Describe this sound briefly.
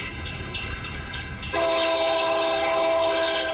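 BNSF 2911's multi-note diesel locomotive horn blowing the grade-crossing signal: two long blasts, one short and one long as the locomotive approaches. The engine's running is heard under it, and after the horn the train runs past with louder rail noise.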